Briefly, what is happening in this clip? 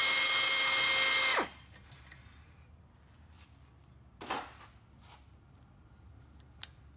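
Cordless power tool driving a 7 mm Allen bit to undo a rear brake caliper bolt.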